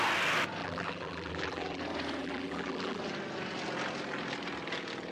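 Radial engines of Sukhoi aerobatic monoplanes running hard overhead as they climb and maneuver: a steady propeller drone whose pitch wanders slowly.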